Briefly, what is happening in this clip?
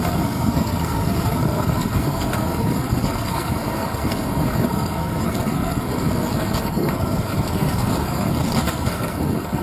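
Wind and road noise picked up by a handlebar-mounted GoPro Hero 2 on a moving bicycle: a steady, loud low rumble of wind on the microphone mixed with tyre and road vibration.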